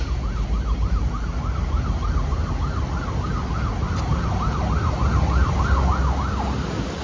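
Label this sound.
siren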